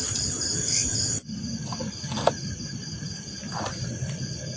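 Night insects, crickets, chirping in a steady pulsing trill. The background hiss drops away abruptly about one and a half seconds in, leaving the crickets faint, with a couple of soft clicks.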